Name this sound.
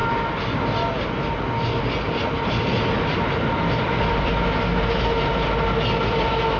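freight train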